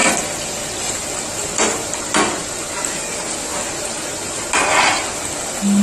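Sooji litti balls deep-frying in hot oil, a steady sizzle, with a slotted spatula knocking and scraping against the pan about five times as the balls are turned.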